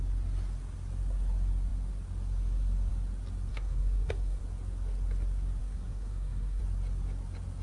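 Low, steady rumble of an idling engine that swells and eases about once a second. A few light clicks and a short squeak of hand work on the sensor come about halfway through.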